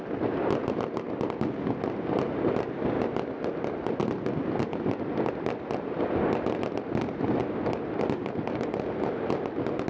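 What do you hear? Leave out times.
Fireworks display.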